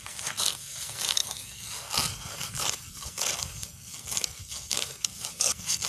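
Grass being pulled up and torn by hand, with a string of irregular short ripping and rustling strokes.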